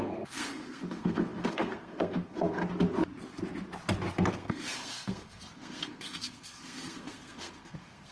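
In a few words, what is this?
cordless ratchet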